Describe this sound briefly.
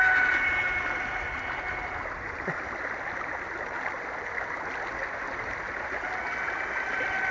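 Home-made carbon RC boat running at speed, its motor giving a high whine over the hiss of the hull and wake on the water.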